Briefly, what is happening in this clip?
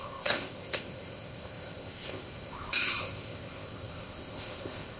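Metal spoon clinking and scraping against a clay pot while stirring fish. The clinks are irregular.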